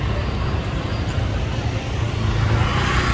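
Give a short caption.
Busy street traffic: a steady rumble of scooter and car engines.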